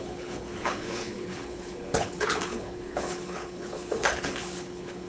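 Small cardboard boxes being handled on carpet: a sharp knock at the very start, then a few light knocks and rustles as boxes are picked up and set down, over a faint steady hum.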